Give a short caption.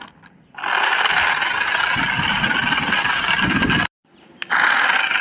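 Rapid plastic clicking of a toy car's two-button wired controller as its buttons are pressed over and over.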